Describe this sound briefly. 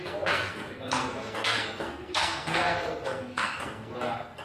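Ping-pong ball striking paddles and the table in an irregular series of sharp clicks.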